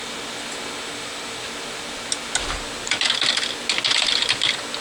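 Typing on a computer keyboard: a quick, irregular run of key clicks that starts about three seconds in, over a faint steady hiss.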